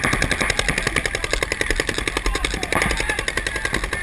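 Paintball markers firing rapid strings of shots, more than ten sharp pops a second, with one louder pop about three seconds in.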